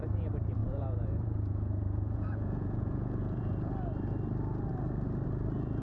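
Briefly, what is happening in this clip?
A pack of motorcycle engines running steadily close behind a racing bullock cart.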